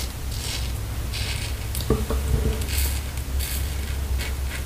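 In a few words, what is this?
safety razor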